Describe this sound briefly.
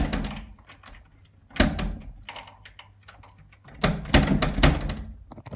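A key being worked in a flat's door lock from the other side, with repeated clicks, rattles and knocks of the lock and door in several bursts. The lock is not opening.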